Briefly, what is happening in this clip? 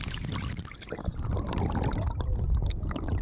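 Action camera plunged into river water.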